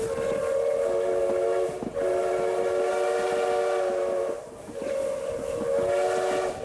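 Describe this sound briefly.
Steam locomotive's whistle blowing long, loud blasts that sound several notes at once.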